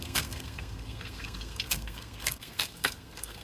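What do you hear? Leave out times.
Water trickling, with many scattered sharp clicks and knocks over a low steady hum.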